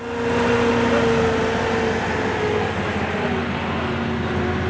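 Engines of wrecked demolition derby minivans running, a steady drone with a held tone that sags slightly in pitch.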